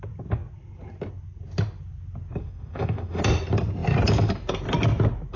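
Rusty metal hand tools being shifted and stacked in a plastic tub of rust-removal soak: scattered clicks at first, then a dense clatter of metal knocking on metal and plastic for about two seconds.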